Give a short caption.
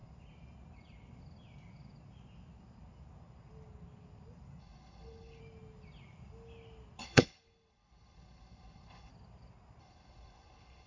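Arrows from a compound bow striking a fabric-covered archery target bag right by the microphone.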